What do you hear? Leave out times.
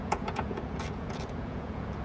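Metal clicks and taps of a hand socket wrench working the 13 mm door-hinge bracket bolts of a Nissan Murano loose. The clicks come in irregular runs over a steady low hum.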